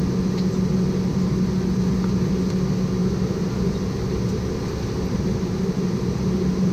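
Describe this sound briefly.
Steady cabin drone of an Embraer ERJ-190 standing on the ground with its General Electric CF34 turbofans at idle: an even low rumble with a constant hum.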